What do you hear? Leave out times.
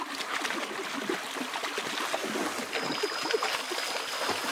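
Shallow rocky stream running over stones, with water splashing and sloshing as a person wades through it and gropes under rocks and the bank by hand for fish.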